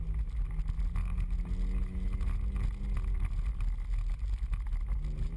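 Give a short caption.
Four-wheel-drive vehicle's engine revving up and down in repeated swells as it crawls over a rough dirt trail, over a constant heavy low rumble, heard from a camera mounted on the hood.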